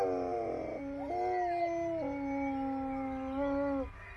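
A long-haired German shepherd howling: one long howl that steps between pitches and then holds a steady note for a couple of seconds, tailing off about four seconds in, with a new howl starting right at the end.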